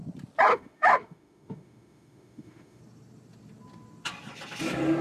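A dog barks twice in quick succession about half a second and a second in. Then, about four seconds in, a car engine starts suddenly and keeps running.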